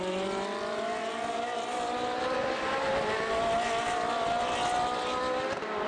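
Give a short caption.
Ferrari 458 Challenge race cars' V8 engines accelerating hard one after another, each engine note rising through repeated upshifts, the cars overlapping in a continuous loud pack.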